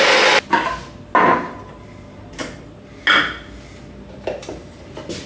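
Rommelsbacher electric spice grinder's blade whirring through whole spices, a short burst that cuts off about half a second in. Then several short knocks and clinks as the lid comes off and the stainless-steel grinding bowl is lifted out.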